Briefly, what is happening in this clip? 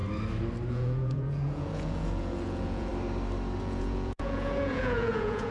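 Racing motorcycle engines running.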